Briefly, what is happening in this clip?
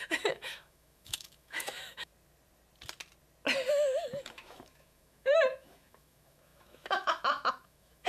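A woman laughing in bursts.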